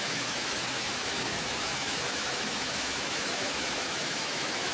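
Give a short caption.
Steady rushing hiss of water sprays inside a conveyor vegetable washing machine that showers the produce from above and below, with a faint low hum from the machine under it.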